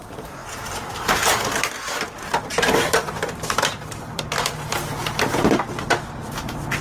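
Hoover upright vacuum cleaner being lifted and stood back upright on a workbench: an irregular run of plastic clunks, knocks and rattles, the loudest about five seconds in.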